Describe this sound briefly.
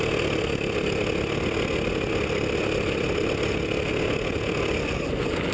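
Go-kart engine running under load, heard close up from on board the kart, its pitch rising and falling a little as the kart is driven.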